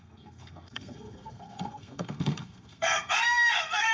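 Rooster crowing about three seconds in: a loud crow of a few short notes ending in one long held note. Before it, only a few faint clicks.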